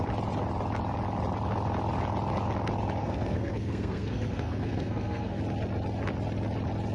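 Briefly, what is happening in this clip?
Cruiser motorcycle engine running steadily at highway cruising speed, with wind rushing over the microphone.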